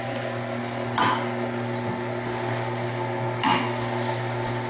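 Electric juicer motor running with a steady hum, with two sharp knocks, one about a second in and one between three and four seconds in.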